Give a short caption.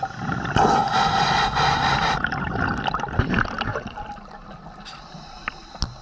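Underwater sound of a scuba diver breathing through a regulator.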